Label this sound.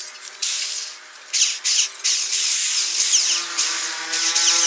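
electric drill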